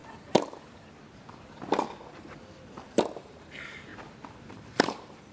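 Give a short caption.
Tennis rally.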